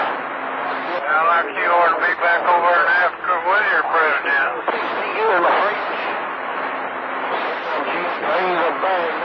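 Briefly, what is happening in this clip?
Men's voices received over a CB radio on distant skip, muffled and unintelligible through the band noise, with the narrow sound of an AM receiver.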